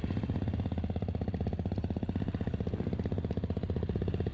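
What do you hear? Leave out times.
An off-road trail motorcycle's engine running steadily as the bike is ridden.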